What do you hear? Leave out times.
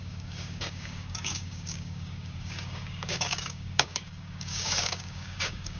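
Steel bricklaying trowels scraping mortar off boards and spreading it on concrete blocks: many short scrapes and metallic clinks over a steady low mechanical hum.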